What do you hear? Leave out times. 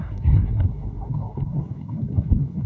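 Underwater sound picked up by a camera in shallow sea water.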